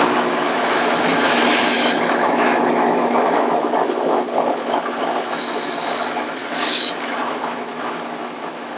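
Benchtop drill press running with a countersink bit, drilling countersunk screw holes into plywood strips one after another. A steady motor hum under the noise of the bit cutting, with a couple of short clicks, fading down near the end.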